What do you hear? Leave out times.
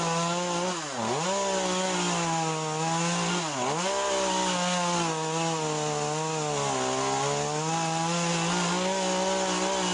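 Small two-stroke top-handle carving chainsaw running at high revs while cutting into a block of wood.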